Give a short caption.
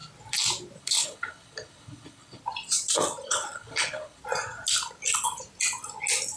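Close-miked chewing and lip smacking on mouthfuls of rice and egg curry: sharp, wet mouth clicks coming irregularly in quick runs, with short pauses between them.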